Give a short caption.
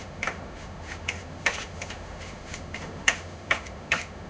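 Metal spoon clinking and scraping against a bowl while stirring dry spice powders, giving about ten irregular light clicks.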